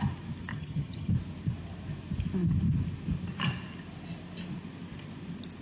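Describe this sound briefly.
Liquid dripping and trickling as soaked kokum water is strained through a kitchen sieve, with a few light clinks of utensils.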